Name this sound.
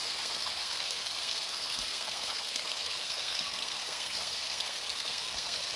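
creek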